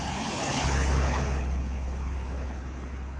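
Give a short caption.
A car driving past on the road.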